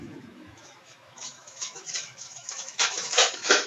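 Trading cards being handled and sorted by hand, with faint scratchy rustles and light clicks of card on card. They start about one and a half seconds in and are loudest in the last second.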